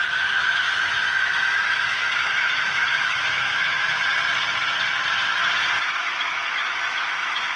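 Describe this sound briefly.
A model railway train of 100-ton oil tank wagons rattling along the track.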